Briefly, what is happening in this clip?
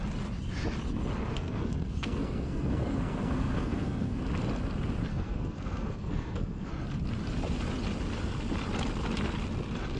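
Wind buffeting the microphone over the rumble of a Fezzari La Sal Peak mountain bike descending a fast dirt trail, with scattered sharp clicks and rattles from the bike.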